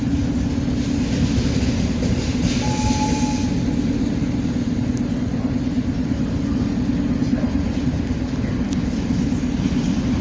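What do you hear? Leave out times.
Czech-built ChS8 electric locomotive running slowly on its own: a steady low hum over a rolling rumble.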